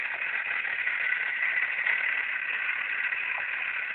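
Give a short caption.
The small motor of a homemade model tractor running steadily as it pulls a trolley, a constant high whine with no rise or fall.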